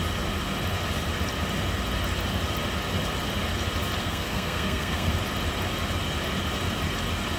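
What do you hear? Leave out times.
Sunnen pin-fitting hone running with a steady electric-motor hum and faint whine.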